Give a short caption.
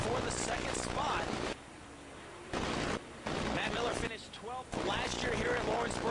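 Dirt late model race cars' V8 engines running at racing speed on the track. The sound cuts out briefly about a dozen times.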